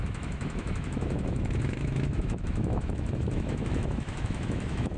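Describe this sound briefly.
Several motorcycle engines idling and revving in a queue, with a few knocks of handling noise on the phone's microphone.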